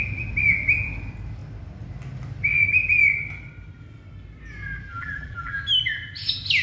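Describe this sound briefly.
Male white-rumped shama singing.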